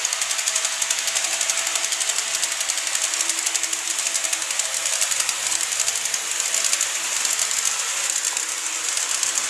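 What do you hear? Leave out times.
KATO E259 series Narita Express N-gauge model train running along the track: a steady mechanical whirr of its motor and gears with the hiss of wheels on the rails.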